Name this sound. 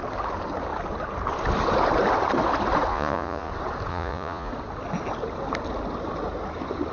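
waves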